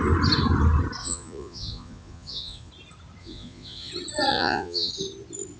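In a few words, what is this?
bird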